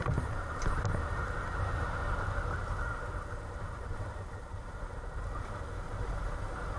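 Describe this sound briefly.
Motorcycle engine running at low road speed with wind rumbling on the microphone.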